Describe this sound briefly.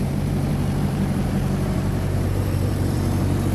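A tractor's diesel engine running steadily under load, driving a multicrop thresher through its power take-off while crop is fed in: a continuous low drone mixed with the thresher's rushing noise as chaff is blown out.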